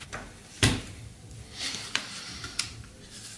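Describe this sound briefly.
Plywood panels and 3D-printed case parts being handled and fitted together on a workbench: irregular clicks, knocks and scrapes.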